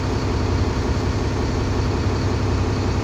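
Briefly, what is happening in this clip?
Diesel engine of an ex-London Alexander ALX400 double-decker bus running steadily, heard from inside the lower deck.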